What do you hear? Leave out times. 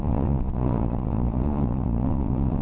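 Cruiser motorcycle engine running under way at road speed over steady wind noise.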